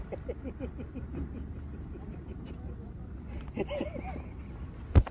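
A man's faint, stifled giggling, short repeated giggles in the first second and a half and another brief laugh about four seconds in, over a low steady rumble. A single sharp knock near the end.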